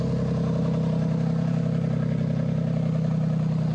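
Toyota JZ-series straight-six idling steadily, test-run on a freshly wired ECUMaster Black engine management harness.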